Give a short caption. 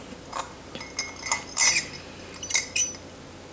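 Metal tea infuser and teaspoon clinking against ceramic mugs: a dozen or so scattered sharp clinks.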